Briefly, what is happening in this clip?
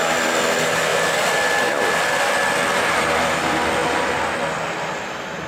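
De Havilland Canada DHC-6-300 Twin Otter's twin Pratt & Whitney PT6A-27 turboprops running at taxi power: a high steady turbine whine over a lower propeller drone.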